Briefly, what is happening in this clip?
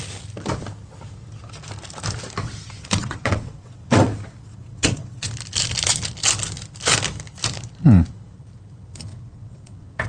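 A Panini Select trading-card box and its foil-wrapped packs being opened by hand: cardboard and foil tearing and crinkling in a string of short rasps and taps.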